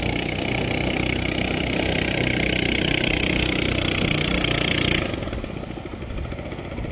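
A small boat engine running steadily, then cutting off suddenly about five seconds in, leaving softer water and wind noise.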